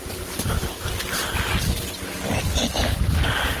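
Several American Bully dogs breathing and moving about close to the microphone, irregular and fairly faint, over a low rumble.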